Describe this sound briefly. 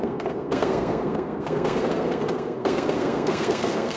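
Fireworks and firecrackers going off all over the city.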